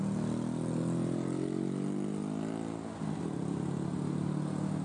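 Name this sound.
truck engine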